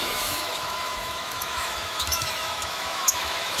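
Steady arena crowd noise with a basketball being dribbled on the hardwood court: a few dull, irregular bounces.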